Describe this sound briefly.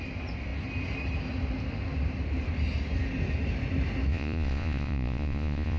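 CSX freight train's autorack cars rolling past close by.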